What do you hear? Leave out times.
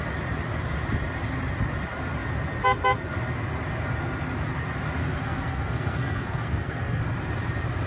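Crawler dozers' diesel engines running steadily under load, with a thin steady high whine over the drone.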